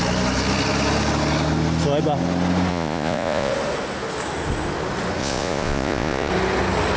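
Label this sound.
vehicle engine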